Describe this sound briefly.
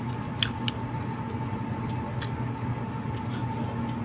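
A person chewing siomai, with a few small clicks, over a steady background hum with a constant high tone.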